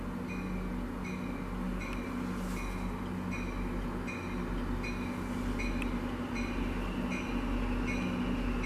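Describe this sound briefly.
Diesel locomotive-hauled train approaching, its engine running steadily and growing gradually louder.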